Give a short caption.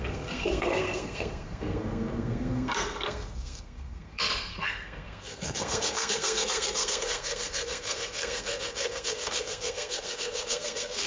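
Sanding and rubbing a deer-antler knife handle: two long stretches of fast, evenly repeating rasping, with short scrapes and handling knocks before and after.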